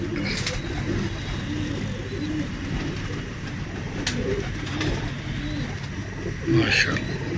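Domestic pigeons cooing, a run of short, repeated low coos, with a brief louder sound about six and a half seconds in.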